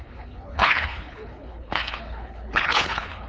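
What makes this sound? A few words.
whip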